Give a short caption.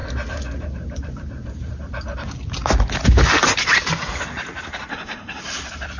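American Cocker Spaniel panting steadily.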